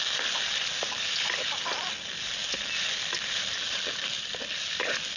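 Sliced carrots frying in hot oil with mustard seeds, cumin and chillies while being stirred: a steady sizzling hiss with scattered crackles and clicks.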